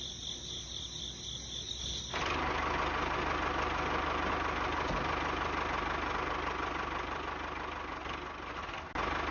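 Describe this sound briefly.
Tractor engine sound running steadily.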